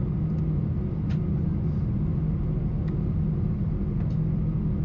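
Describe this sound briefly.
Airbus A320 cabin noise while taxiing: a steady low drone from the jet engines at idle and the cabin air.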